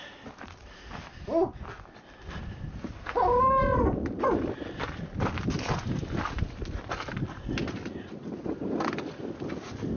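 Footsteps and rustling on dry ground and brush, with one short, high, arching call about three and a half seconds in.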